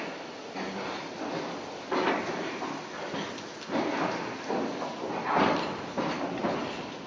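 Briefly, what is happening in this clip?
A lift car travelling in its shaft.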